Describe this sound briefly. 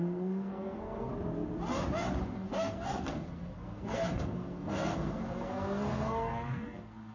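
Supercar engine accelerating.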